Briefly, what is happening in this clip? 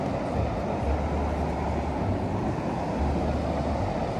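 Steady rushing of river water pouring over a low weir, with low rumbles coming and going underneath.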